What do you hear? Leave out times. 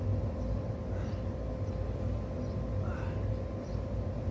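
Steady low rumble with a constant mid-pitched hum running under it, outdoor background noise with no clear single source.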